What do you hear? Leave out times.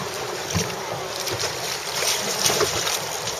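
Wind buffeting the microphone in gusts, over water lapping on a small sailing dinghy.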